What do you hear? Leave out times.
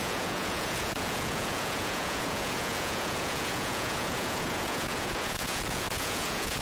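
Steady, loud rushing noise with no clear pitch.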